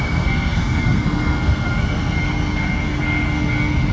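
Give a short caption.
Diesel-electric locomotive engine idling: a steady low drone with a thin high whine held above it.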